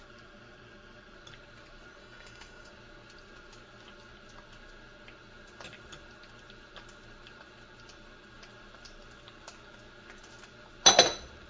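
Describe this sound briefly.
Eggs frying in a nonstick pan.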